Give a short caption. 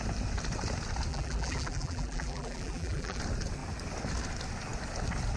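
Downhill mountain bike running fast down a dirt trail: heavy wind buffeting on the handlebar camera's microphone, with tyres rolling over dirt and scattered sharp clicks and rattles from the bike over bumps.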